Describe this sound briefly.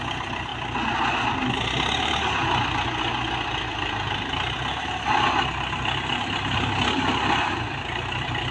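Tractor diesel engine running while the front loader pushes and levels loose dirt, its note swelling and easing as the load comes and goes.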